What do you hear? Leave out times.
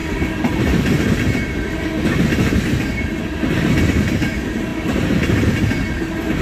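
Steel wheels of a long train of tank cars rolling past on the rails.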